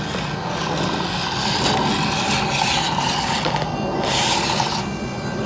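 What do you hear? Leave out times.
Mini RC crawler driving over rocks: a steady rasping mix of its small motor and gears running and its tyres and chassis scraping on stone.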